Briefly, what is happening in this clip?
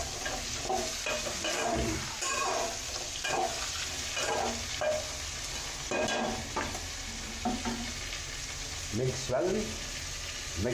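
Onions, coconut pieces and tomato sizzling in hot oil in an aluminium pot.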